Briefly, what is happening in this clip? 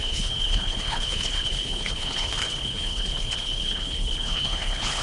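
Layered night river and swamp soundscape: a steady high insect trill with a low rumble beneath, and scattered drips, crackles and soft creaks.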